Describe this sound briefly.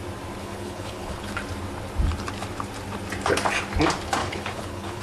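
Rotten wood and crumbling ceiling fill being worked loose by hand: faint scraping and crumbling with a few low knocks.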